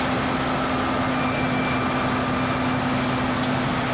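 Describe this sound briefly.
Diesel engine of a Liebherr R992 hydraulic excavator running steadily under load as it digs and loads rock, with scattered clatter and knocks of rock.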